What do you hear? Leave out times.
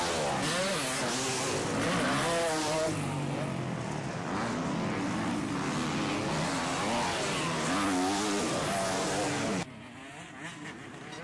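Several off-road motorcycles racing on a dirt track, their engines revving up and down and overlapping as the riders accelerate out of corners and over jumps.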